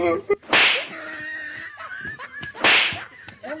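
Two sharp whip-like cracks about two seconds apart, each dying away quickly, with a man's voice in between.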